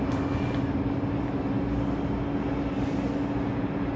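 Steady background noise with a constant low-pitched hum, and one faint click shortly after the start.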